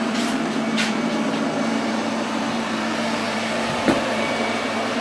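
Aonus S8 robot vacuum running, its suction motor a steady hum. Two short hisses come within the first second, and a brief knock about four seconds in.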